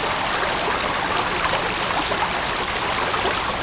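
A creek running steadily, an even rush of flowing water.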